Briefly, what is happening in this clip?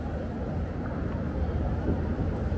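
Open-air ambience fading in: a steady low rumble and hiss.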